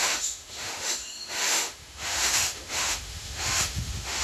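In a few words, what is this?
grater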